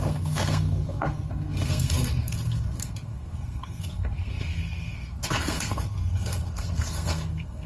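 Workbench handling noises: a few short sharp clicks as metal engine parts and paper gaskets are picked up and set down, the loudest about five and a half seconds in, over a steady low hum.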